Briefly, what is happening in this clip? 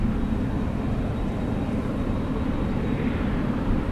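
Boeing 767-300 airliner's twin jet engines rumbling and rushing during the landing roll after touchdown.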